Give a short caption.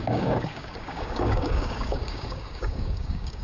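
A kayak being paddled: double-bladed paddle strokes in the water.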